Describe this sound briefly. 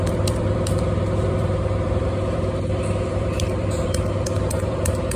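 All-in-one desktop computer running with a steady electrical hum made up of several steady tones, with faint scattered clicks.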